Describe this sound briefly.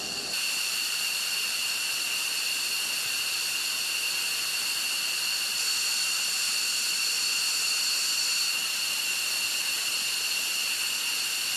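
F-15E Strike Eagle jet engines running on the ground: a steady whine whose pitch changes abruptly at each cut.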